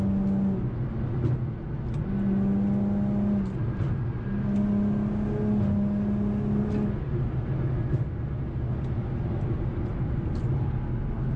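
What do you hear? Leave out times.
Car engine and road noise heard from inside the cabin at highway speed.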